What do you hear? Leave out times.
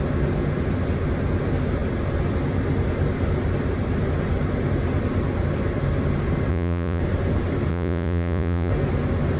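Running sound of a Hino Blue Ribbon City Hybrid city bus heard from inside the cabin: a steady low rumble of drivetrain and road noise.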